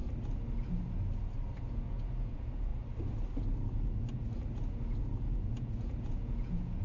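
Car driving along a rough stretch of road: a steady low rumble of tyres and engine, with a few faint clicks.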